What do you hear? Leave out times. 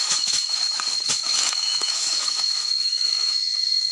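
Dry leaf litter crackling and rustling in a string of small irregular clicks as fallen jengkol pods are picked up by hand from the ground, over a steady high-pitched tone.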